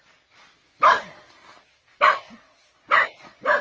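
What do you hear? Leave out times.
A dog barking.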